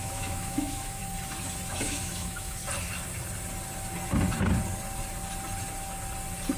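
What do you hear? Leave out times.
Water running from a tap, filling sports water bottles, with light knocks as the bottles are handled.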